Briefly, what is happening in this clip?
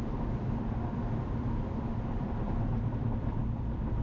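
Steady low rumble of a car being driven, with road and engine noise heard continuously.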